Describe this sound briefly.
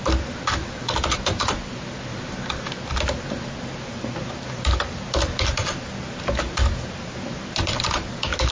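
Computer keyboard typing.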